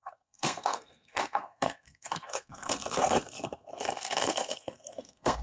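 Packaging of a Donruss football blaster box being torn and crinkled open: a run of tearing and crinkling rustles, with two sharp snaps near the end.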